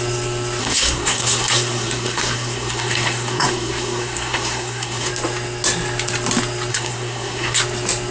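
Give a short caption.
Scattered light clicks and knocks at an irregular pace.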